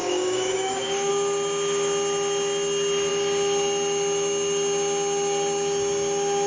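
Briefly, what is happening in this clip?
CNC router spindle whining as it spins up.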